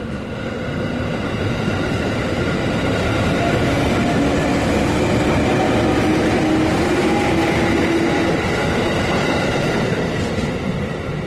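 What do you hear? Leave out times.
A JR 117-series electric multiple unit pulls away from a station and runs past close by. Its DC traction motors and gears hum, climbing slightly in pitch as it gathers speed, over the running noise of its wheels on the rails.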